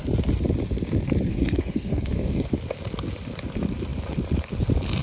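Open fire crackling and chicken sizzling on a wire grill: a steady hiss dotted with many small pops.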